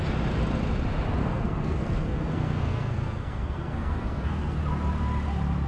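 Motor scooter riding along a town road: the steady drone of its small engine under loud road and wind rush, with traffic around.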